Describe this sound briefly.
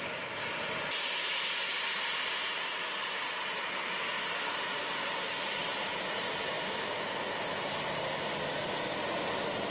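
Boeing 737-800 jet engines running at taxi power, a steady loud whine and rush. The tone and level jump abruptly several times.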